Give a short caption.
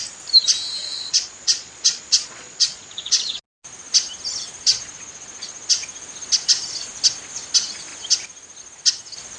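Female chestnut-capped blackbird calling over and over.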